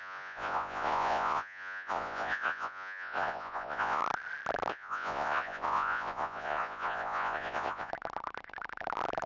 LIQUID PLASTIC
sound created using a sampler and effects